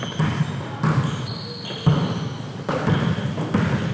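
Basketball bouncing on a gym floor during a game, thuds at irregular spacing of about one a second, with short high-pitched squeaks from sneakers on the court.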